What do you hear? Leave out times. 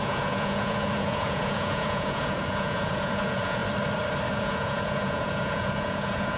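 Claas Lexion 750 combine harvester running steadily while harvesting grain: a constant engine and threshing-machinery drone with steady whines on top.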